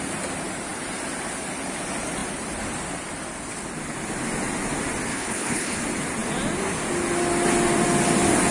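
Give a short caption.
Sea surf breaking and washing over rocks.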